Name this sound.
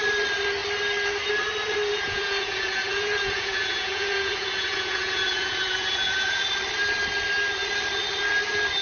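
angle grinder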